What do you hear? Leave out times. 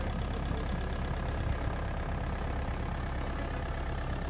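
1981 Case 995 David Brown 4x4 tractor's diesel engine running steadily.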